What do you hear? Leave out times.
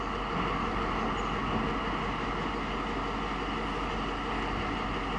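Caterpillar 777D haul truck's V8 diesel engine idling.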